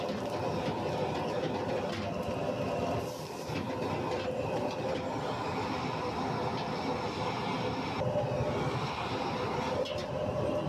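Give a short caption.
High-output gas wok burner running with a loud, steady rushing flame, under food sizzling in a carbon-steel wok. A metal ladle clanks against the wok now and then.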